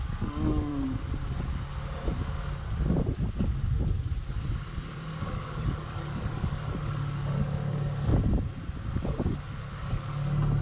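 Glass-bottom boat's engine running with a steady low hum, with a few brief thumps about three and a half and eight and a half seconds in.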